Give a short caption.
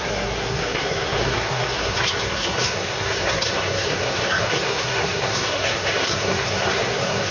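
Mountain torrent still running high and murky after a flood, rushing over a gravel and stone bed in a steady, even rush.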